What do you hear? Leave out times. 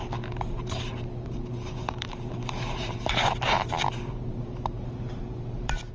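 Handling noise as the camera is moved about: rustling scrapes and a few sharp knocks, three of them standing out, over a steady low hum.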